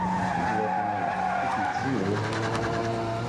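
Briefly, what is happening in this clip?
Mazda Miata running hard through an autocross course, its engine pitch rising and falling between corners, with its tires squealing as it turns.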